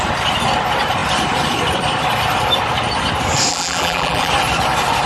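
Bulldozer and motor grader engines running steadily as the machines level the roadbed, with a brief hiss about three seconds in.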